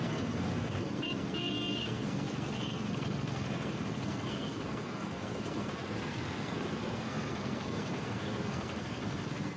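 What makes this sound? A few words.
engine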